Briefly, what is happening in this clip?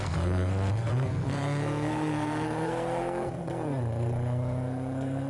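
Rally car accelerating hard on a gravel stage, its engine revving up through the gears.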